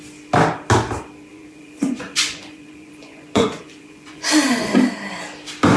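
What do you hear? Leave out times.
Household objects being handled and set down: a dozen or so scattered knocks and clicks.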